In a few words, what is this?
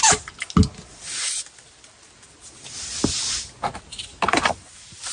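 water pouring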